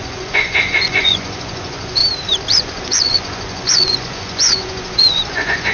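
Common kingfisher calls: a short run of quick, rapidly repeated high notes, then about six shrill, piercing whistles with sharp pitch bends, then another quick run of notes near the end.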